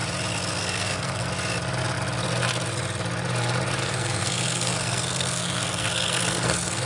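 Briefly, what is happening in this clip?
Scroll saw running steadily with a low motor hum, its reciprocating blade cutting fretwork in 3/8-inch walnut.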